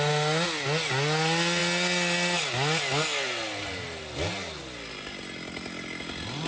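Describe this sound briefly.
Stihl MS 881 two-stroke chainsaw cutting through a thick log.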